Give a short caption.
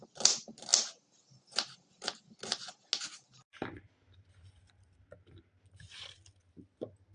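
Chef's knife slicing a red onion on a wooden cutting board.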